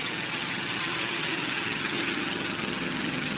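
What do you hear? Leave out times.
Riding lawn mower's small engine running steadily as it drives across the grass, getting a little louder as it comes closer.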